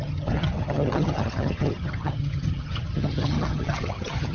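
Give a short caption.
Wind and water noise around a small fishing boat at sea, with scattered knocks and clicks from rods and gear being handled on deck.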